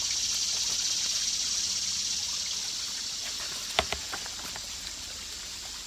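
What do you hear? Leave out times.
Steady high hiss of outdoor garden background noise.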